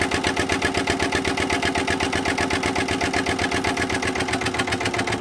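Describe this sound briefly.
Petter AVA1 single-cylinder air-cooled diesel stationary engine running with a fast, even beat. A few times its beat grows louder and its pitch dips briefly before steadying again.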